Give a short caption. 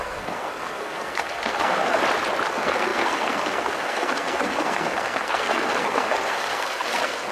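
Shallow stream rushing over stones, a steady wash of water.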